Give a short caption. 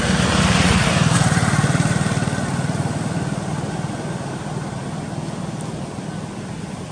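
Motorbike traffic on a road.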